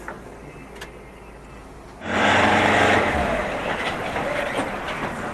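Coach bus engine: a low steady hum, then about two seconds in a sudden, much louder rush of engine noise as the bus moves off, easing off gradually.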